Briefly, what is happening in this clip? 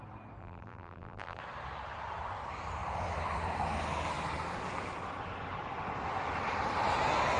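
A vehicle on a nearby road approaching.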